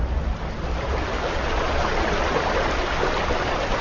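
Shallow river running over rocky rapids: a steady rush of water that builds within the first second.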